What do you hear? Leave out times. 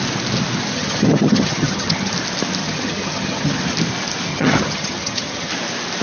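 Thunderstorm: steady rain falling, with thunder breaking several times over it, a few sharp cracks and rolling rumbles.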